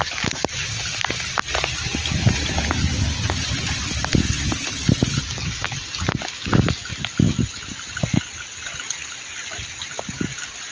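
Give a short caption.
Light drizzle falling steadily on garden leaves and paving, a continuous soft hiss with many scattered sharp ticks of drops landing close by.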